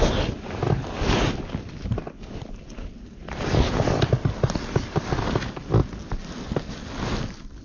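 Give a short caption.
Rustling and scraping handling noise from a rain jacket's sleeve rubbing close to the microphone while an angler works a spinning rod and reel, in irregular bursts.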